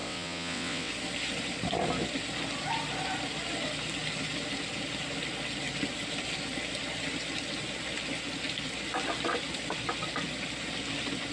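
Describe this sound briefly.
Pork pieces frying in a metal pan, a steady sizzle with a few sharp clinks of metal on the pan.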